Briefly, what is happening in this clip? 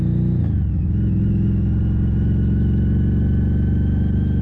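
Harley-Davidson V-Rod's V-twin engine running steadily, its pitch sagging and recovering a couple of times.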